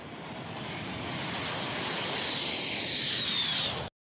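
Jet roar of a MiG-31 interceptor's twin turbofan engines as it passes over the airfield, swelling over the first second or two and then holding steady, with a high whine that slowly drops in pitch near the end.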